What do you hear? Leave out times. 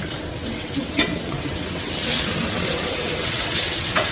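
Steak searing in a hot cast-iron skillet.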